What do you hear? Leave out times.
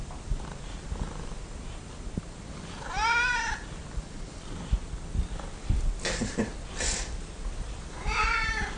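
Tonkinese cats meowing to be fed.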